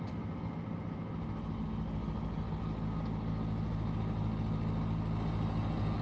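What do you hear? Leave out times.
Caterpillar 955 track loader's diesel engine idling steadily.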